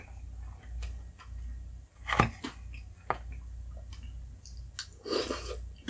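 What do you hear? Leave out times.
Close-up chewing and mouth sounds of eating halo-halo (shaved ice, ice cream and jellies), with a metal spoon clicking and scraping in a plastic bowl.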